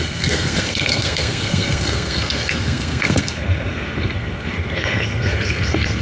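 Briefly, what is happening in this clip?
Hot cooking oil in a kadai over a wood fire, crackling and popping as fried fish is lifted out: a low hiss with scattered sharp clicks.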